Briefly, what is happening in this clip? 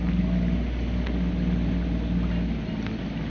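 A small boat's motor running steadily under way, with rushing water and wind noise.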